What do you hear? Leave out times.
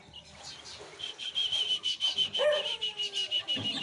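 A small parrot chirping.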